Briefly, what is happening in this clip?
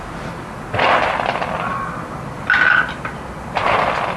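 Hand-cranked rotary drum grater grinding shelled walnut and hazelnut kernels.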